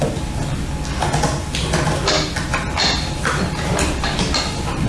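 Scattered light clicks and rustles of objects, including a toy drum, being handled and packed into a cardboard box, over a faint steady low hum.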